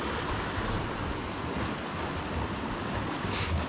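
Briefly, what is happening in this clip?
Sea swell surging and washing against the rocks at the foot of a cliff, a steady wash of surf, with wind on the microphone.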